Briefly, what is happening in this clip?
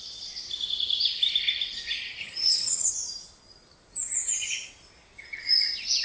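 Several songbirds singing, with overlapping trills and chirps and short pauses between phrases.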